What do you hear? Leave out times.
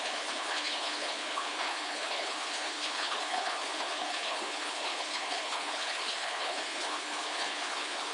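Aquarium water and air bubbles running steadily, a constant rushing splash with a low steady hum beneath it.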